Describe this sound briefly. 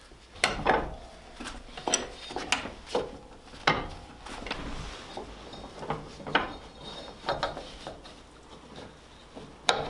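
Gloved hands working a wedged drive belt loose from the pulleys of a riding-mower deck: irregular metal clanks and clinks with rubbing and scraping in between.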